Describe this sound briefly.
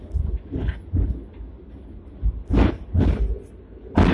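Hong Kong seventh-generation tram running along the street track.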